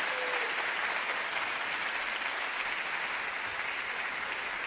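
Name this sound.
audience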